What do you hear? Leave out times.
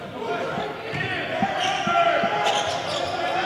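Game sound from the court in a large, near-empty gym: a basketball being dribbled on the hardwood, with a few short thuds, and players calling out faintly.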